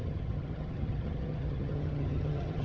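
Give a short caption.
Scania OmniCity city bus's diesel engine heard from inside the cabin, running steadily at low speed.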